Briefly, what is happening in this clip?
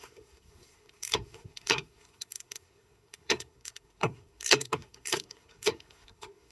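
Hand tools clinking on metal in an engine bay: a spark plug socket on an extension knocking in the plug well and a ratchet being fitted and turned. It comes as scattered clicks and taps.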